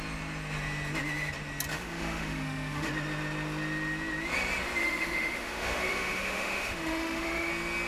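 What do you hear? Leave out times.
Porsche 997.1 GT3 Cup race car's flat-six engine heard from inside the cockpit under racing load. Its pitch steps up and down several times as it shifts gears and brakes for corners.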